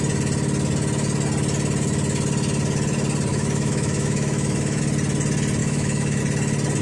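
Motorized outrigger boat's engine running steadily at constant speed, a loud even drone with rapid regular firing pulses, over a steady hiss of wind and water.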